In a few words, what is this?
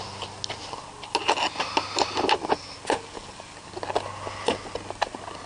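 tools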